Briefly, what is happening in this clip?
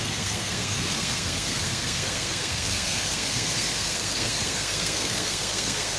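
Steady heavy rain falling on leaves and hard surfaces: a dense, even hiss with scattered close drops ticking through it.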